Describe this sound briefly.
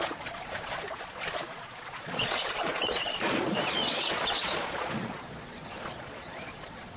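Stream water splashing and rushing over rocks.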